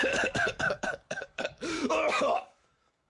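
A man laughing hard, the laughter breaking into coughs, and stopping about two and a half seconds in.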